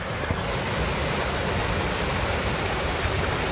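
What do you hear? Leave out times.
Small woodland waterfall and its stream rushing with a steady hiss, running full after heavy rain.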